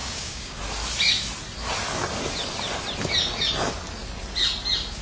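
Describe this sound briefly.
Dry straw fodder and a woven plastic sack rustling as the fodder is shaken out onto the ground, with a few short bird chirps.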